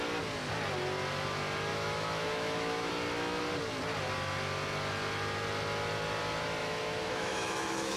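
1956 Chevy 210 drag car's engine at full throttle on a quarter-mile pass, climbing in pitch through the gears with upshifts about half a second in and about three and a half seconds in. Near the end the car passes with a loud rush and the engine note falls away.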